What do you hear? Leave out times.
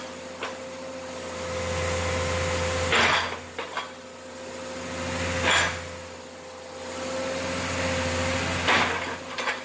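Komatsu PC130 excavator's diesel engine running with a steady hum that swells and eases in turn as the hydraulics work the log grapple.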